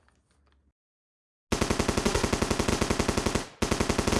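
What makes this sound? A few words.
machine gun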